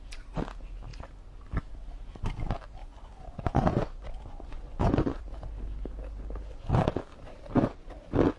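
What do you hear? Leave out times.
Close-up chewing of frosty crushed ice.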